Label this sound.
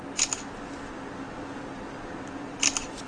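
camera shutter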